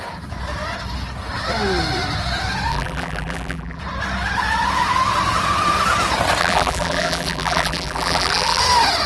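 Nikko Firehawk radio-controlled toy car driving, its small electric motor and gears whining and rising and falling in pitch with the throttle.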